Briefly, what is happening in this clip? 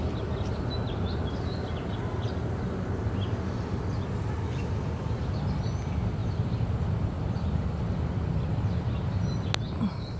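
Outdoor ambience.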